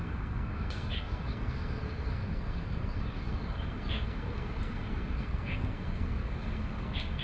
Frogs sound, Insects sound, Birdsong, Traffic Sound, Aircraft flying through